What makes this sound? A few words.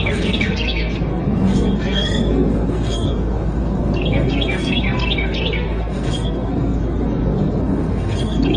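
songbird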